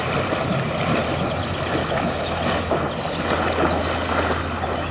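Horse wading through a shallow river, its legs splashing through the water steadily, over a constant low rumble.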